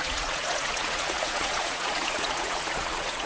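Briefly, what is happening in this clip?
Shallow mountain creek running over rocks: a steady rush of flowing water.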